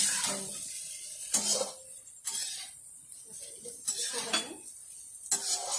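Metal ladle stirring and scraping in a metal kadhai, knocking against the pan about once a second, over a light sizzle of frying vegetables and roti pieces that fades after the first couple of seconds.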